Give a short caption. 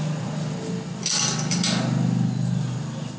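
Small metal clinks and taps as a ceiling fan's downrod is handled and fitted into the motor housing.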